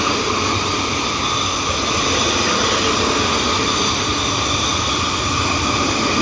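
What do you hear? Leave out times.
Refurbished MTR East Rail electric multiple unit (MLR stock) passing at speed without stopping.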